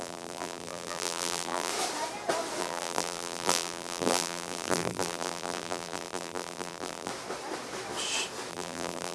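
Soft handling sounds of a metal spoon and a soy sauce bottle while soy sauce is poured into the spoon and tipped into a paper cup: a few light clicks about two to four seconds in, over low background noise.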